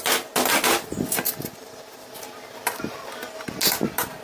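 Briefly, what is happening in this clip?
Metal-on-metal clicks, taps and scrapes as a flat metal tool and hands work at a copper jewellery box, prying at the velvet-lined panel in its lid.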